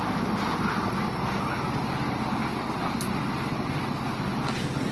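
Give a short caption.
Passenger boat's engines droning steadily, heard from inside the cabin, a low hum under a broad rushing noise.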